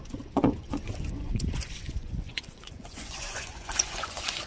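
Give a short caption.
Scattered knocks and taps over a low rumble.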